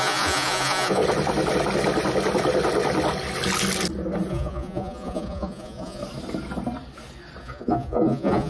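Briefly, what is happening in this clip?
Electric toothbrush buzzing steadily while brushing teeth.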